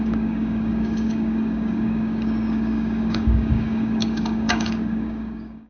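Steady low kitchen hum, with a few light clicks of a knife against a plastic container and plate near the end. Then the sound cuts off suddenly.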